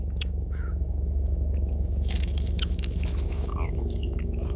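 Distant Boeing AH-64 Apache attack helicopter: a steady, low rotor drone with a pitched hum, growing slightly louder, with a few faint clicks over it.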